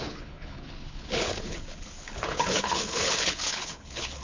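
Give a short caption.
Rummaging through discarded items in a metal dumpster: plastic bags and cardboard rustling and crinkling in irregular bursts, with knocks and short clinks as objects are shifted.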